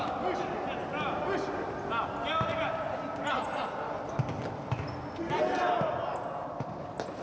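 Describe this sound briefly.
Futsal being played in a reverberant sports hall: players shouting and calling to each other, with the knocks of the ball being kicked and bouncing on the court.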